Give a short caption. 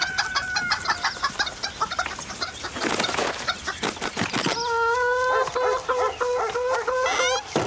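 Chickens clucking in quick, repeated bursts, with a long held crow in the latter half.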